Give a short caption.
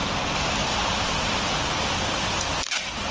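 Steady crinkling rustle of black bubble-wrap plastic as a wrapped parcel is handled and pressed flat.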